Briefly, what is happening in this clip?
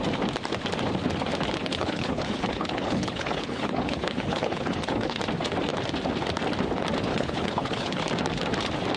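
Hail and rain pelting a vehicle's roof and windshield, heard from inside.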